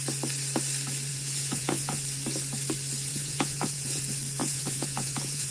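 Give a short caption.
Chicken pieces sizzling as they fry in oil in a frying pan, with a wooden spatula scraping and tapping against the pan as they are stirred.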